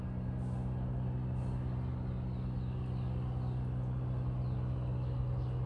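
Electric stand fan running with a steady low hum.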